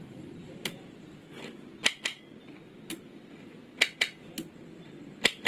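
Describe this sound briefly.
Small magnetic balls snapping together as strips of them are laid onto a block: about a dozen sharp clicks, several in quick pairs.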